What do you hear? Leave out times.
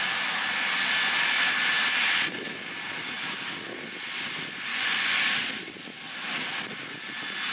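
Case IH combine harvester running under load while harvesting corn: engine and threshing machinery drone with a steady high whine.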